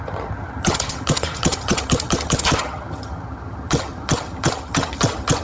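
Dye DSR paintball marker, fitted with a soft-tip bolt and Flex can, firing two quick strings of sharp shots at about five a second, with a pause of about a second between them. With this bolt the shot is a little quieter and feels softer, to the shooter's ear.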